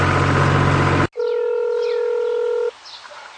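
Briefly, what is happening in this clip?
Thunderstorm: rolling thunder.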